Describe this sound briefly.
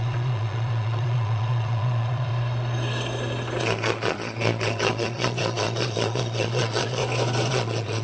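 A drill press motor running with a steady hum.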